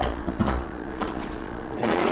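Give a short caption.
Kitchen clatter: sharp knocks and clicks of dishes, utensils and containers set down on the counter, over a steady low hum.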